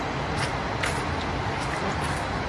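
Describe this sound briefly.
Steady city background noise.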